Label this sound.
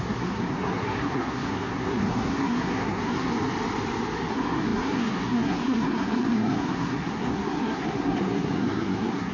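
motorboat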